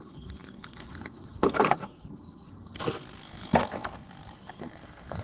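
A few short clattering knocks from the 3D-printed foam-plastic model plane and its drop-away wheel dolly being handled, the loudest about two seconds in, with birds chirping faintly.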